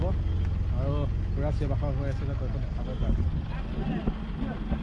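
A large bus's engine idling with a low, steady rumble that fades about halfway through, while several people's voices chatter around it.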